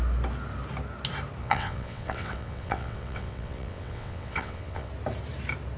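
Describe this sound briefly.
A wooden spatula stirs cumin seeds and asafoetida in hot oil in a nonstick frying pan. There is a light sizzle and several sharp scrapes and taps of the spatula against the pan.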